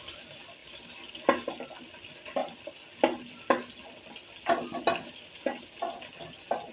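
Shrimp frying in oil in a wok with a steady sizzle, while a ladle knocks and scrapes against the pan in about ten sharp clicks as the shrimp are scooped out.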